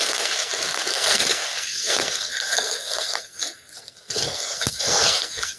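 Footsteps crunching through dry leaf litter and brushing against forest undergrowth, with a few sharp cracks, the loudest a little after two seconds and near five seconds.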